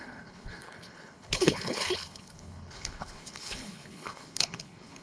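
Creek water splashing and sloshing about one and a half seconds in, followed by scattered small clicks and taps.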